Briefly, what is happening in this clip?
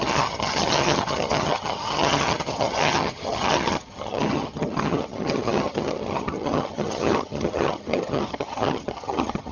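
Close-miked crunching of a green block of foam ice (freezer-frost ice), bitten off and chewed in a dense, continuous run of crisp crunches.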